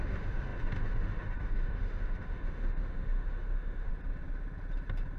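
Go-kart engine, a former dirt-track kart racing engine, running steadily as the kart rolls along, with a few sharp knocks about half a second in and near the end.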